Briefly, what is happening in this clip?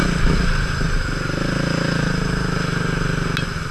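Single-cylinder supermoto motorcycle engine heard from the rider's helmet, revving and easing off again and again over a rutted dirt track.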